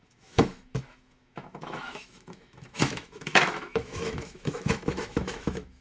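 A cardboard box being handled on a tabletop. Two sharp knocks come about half a second and a second in, then the box's cardboard lid scrapes and rustles, with small knocks, as it is slid loose and lifted off.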